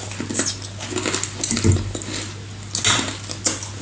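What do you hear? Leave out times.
Crackers being chewed and crunched, with scattered short crunches and clicks as pieces are broken off on a plate, over a faint steady low hum.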